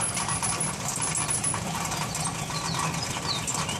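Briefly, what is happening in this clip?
Small birds chirping.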